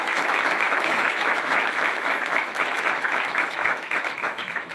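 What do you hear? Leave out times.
Audience applauding.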